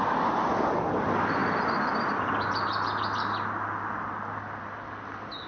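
A car driving past on the road, loudest at first and fading gradually as it moves away. A small bird twitters briefly about halfway through.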